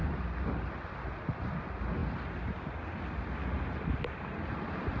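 Low, steady rumble of a car moving slowly along a wet street, with wind noise on the microphone and a single sharp click about four seconds in.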